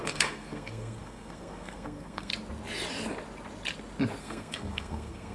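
A person eating by hand: chewing and mouth smacks, with small clicks and rustles as fingers pick rice from a plastic meal tray.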